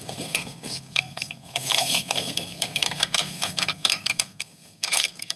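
Close handling noise: a run of irregular small sharp clicks and rustles, busiest from about one and a half to four seconds in, over a faint steady low hum.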